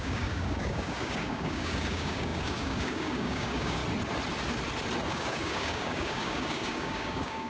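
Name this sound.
diesel train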